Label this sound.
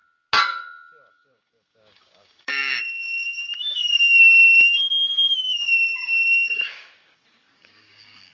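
metal clang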